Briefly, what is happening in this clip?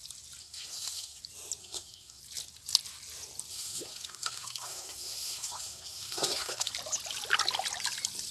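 Shallow muddy ditch water sloshing and trickling as a bamboo-framed scoop net is worked and lifted, with water dripping and draining back through the mesh.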